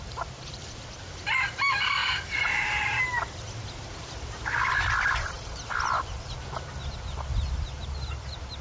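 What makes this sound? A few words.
chicken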